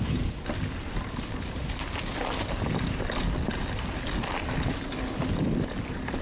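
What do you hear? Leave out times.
Wind on the microphone with a few faint clicks.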